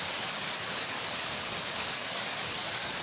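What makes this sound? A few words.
stream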